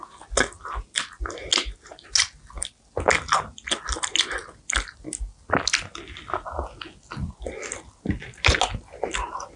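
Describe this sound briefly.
Close-miked biting and chewing of a slice of thick-crust pizza topped with cheese and pickles: many sharp, irregular clicks of teeth through crust, with softer wet chewing between them.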